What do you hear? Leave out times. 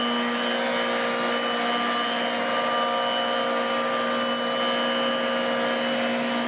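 Howden refrigeration compressor on a chiller running steadily: a constant machine noise with a low hum and several higher steady tones over it.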